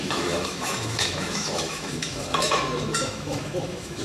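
Low murmur of people talking quietly in a room, with a sharp click about a second in and a light clink with a brief ring near three seconds.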